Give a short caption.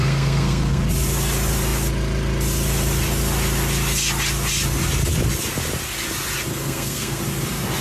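Compressed air blasting through a Freightliner semi truck's radiator from an air-hose wand: a steady loud hiss that cuts off briefly a few times and comes back, with a steady low hum underneath.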